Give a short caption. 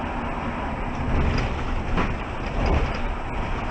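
Mercedes-Benz Citaro G articulated bus driving at about 35 km/h, heard from inside the driver's cab: steady engine and road noise, with occasional knocks and rattles.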